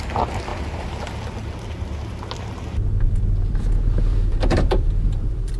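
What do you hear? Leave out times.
Honda Pilot driving slowly, heard from inside: a low road and engine rumble.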